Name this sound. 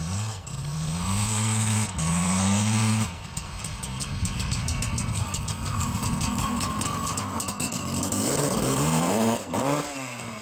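dirt bike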